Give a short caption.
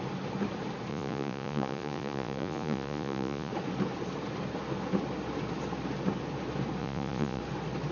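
Heavy rain on a Suzuki Jimny's roof and windscreen, heard from inside the cabin, over the steady running of its engine and water swishing under the wheels as it wades through a flooded road.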